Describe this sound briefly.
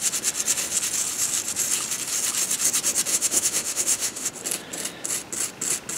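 A brass model tender truck is rubbed with a paper towel and cleaner, with small clicks as it is handled, to scrub off tarnish.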